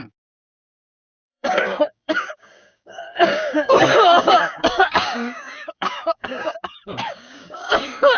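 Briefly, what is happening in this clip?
Coughing and throat clearing. A few short separate coughs come first.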